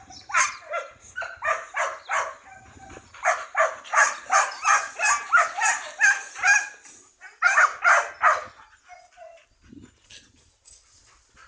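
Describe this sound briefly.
A dog barking.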